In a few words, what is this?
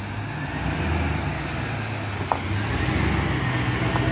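pickup truck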